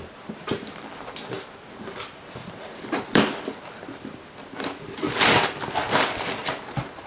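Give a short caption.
Scissors cutting the packing tape on a cardboard shipping box and the cardboard flaps being handled, heard as irregular sharp snips and crackles.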